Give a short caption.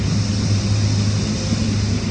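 Automatic car-wash machinery and water spray, heard muffled through the car body from inside the cabin: a steady rumble and hum with a hiss of spraying water.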